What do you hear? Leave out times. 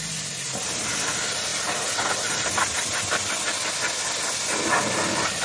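Pressure washer jet spraying a car's lower door panel and rear wheel: a steady hiss of water, with the washer's motor humming underneath.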